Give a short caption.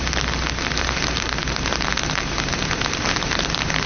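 Steady crackling patter of rain falling.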